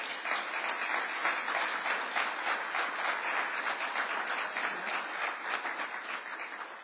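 Audience applauding: dense, steady clapping that starts at once and fades out near the end.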